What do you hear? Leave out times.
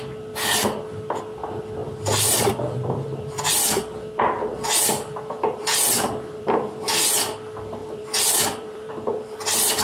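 Hand sanding a wooden dovetail joint with a sanding block.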